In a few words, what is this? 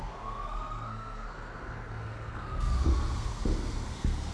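siren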